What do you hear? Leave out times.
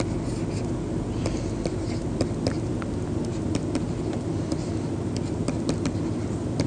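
Stylus writing on a tablet screen: a string of light, irregular taps and clicks as an equation is handwritten, over a steady low hum.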